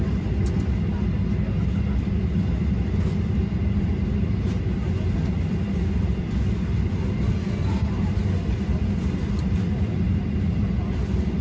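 Steady low rumble inside the cabin of a Boeing 737-800 standing at the gate, even and unchanging throughout.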